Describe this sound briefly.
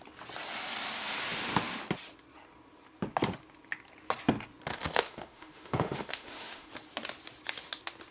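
Plastic grocery bags and packaging crinkling and rustling as groceries are unpacked, with knocks and clicks of items being set down on a shelf and countertop.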